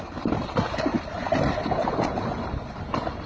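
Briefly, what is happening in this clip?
Fish leaping out of the water and splashing back many times at irregular intervals, over a steady gurgle of water churning at a pipe outlet.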